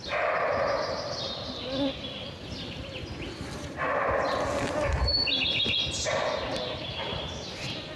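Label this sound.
bird call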